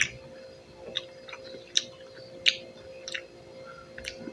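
Close-up chewing of fresh pineapple: a string of short, crisp mouth clicks and crunches, about seven of them, roughly one every half second to a second.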